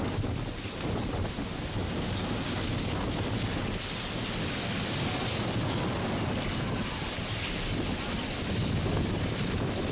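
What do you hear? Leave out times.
Category 4 hurricane eyewall winds.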